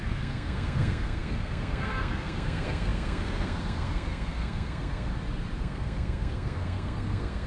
仁慈公園, Da'an District - in the Park
in the Park, Traffic noise